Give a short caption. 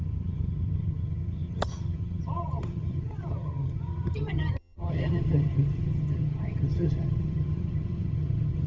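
A golf driver striking a teed ball.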